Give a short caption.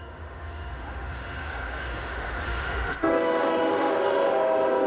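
Diesel freight locomotive approaching with a low rumble that slowly grows louder.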